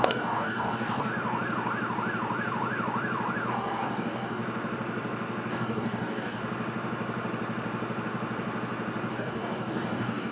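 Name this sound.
police siren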